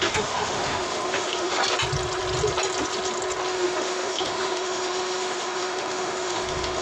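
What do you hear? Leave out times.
Breaded cabbage rolls shallow-frying in hot oil: a steady sizzle with scattered crackles and pops.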